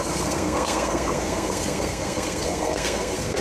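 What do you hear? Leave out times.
Beef stock boiling steadily in a pan as soaked rice is poured in from a bowl.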